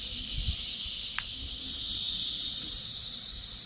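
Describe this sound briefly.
Engine of a radio-controlled model L-39 Albatros jet running at a steady idle: a high-pitched whine over a hiss.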